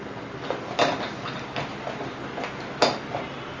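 Small skincare sample containers and packets being picked through by hand in a box: a few light clicks and taps, the sharpest about three seconds in.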